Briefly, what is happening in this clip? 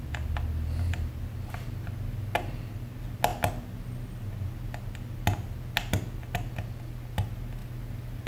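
Scattered light clicks and ticks of a precision screwdriver and small metal screws and brackets being worked inside an opened iPhone 8 Plus.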